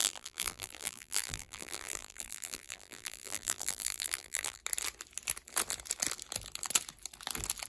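Plastic wrapping crinkling and crackling in the hands as a new speedcube is unwrapped, with many quick irregular crackles.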